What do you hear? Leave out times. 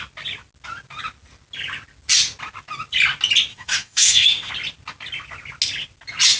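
Pet budgerigars chirping: a steady run of short, high chirps, with a few louder, sharper ones among them.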